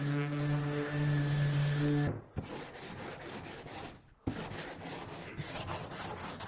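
Electric orbital sander running on a spruce board, a steady hum with a hiss that stops suddenly about two and a half seconds in. Then sandpaper is rubbed by hand over the wood in quick back-and-forth strokes, several a second.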